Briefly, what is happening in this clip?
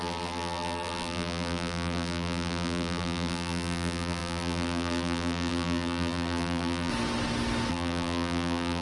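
Five-axis CNC router spindle running steadily with an end mill cutting into a wooden block: a steady whine over a constant rush of cutting noise.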